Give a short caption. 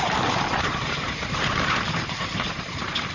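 Indian express passenger train running, heard from on board: a steady rumble of wheels on rails with irregular knocks and clatter as the coach goes over the track.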